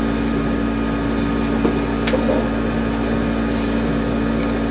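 Steady low hum of a CleanStation SRS-DT3 support-removal tank running, with a couple of faint clicks about two seconds in as parts are handled in its lifted basket.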